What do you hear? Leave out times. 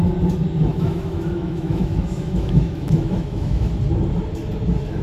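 Metro train running along its track, heard from inside the carriage: a steady low rumble of wheels on rails.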